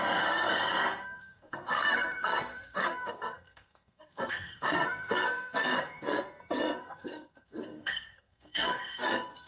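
A dog licking a china plate clean and pushing it across a tiled floor: the plate scrapes and clinks on the tiles under the tongue, with a faint ring from the plate. A long continuous scrape comes first, then separate licking strokes, two or three a second, with short pauses between them.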